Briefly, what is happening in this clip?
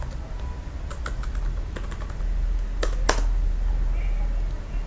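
Computer keyboard being typed on in short, irregular bursts of keystrokes.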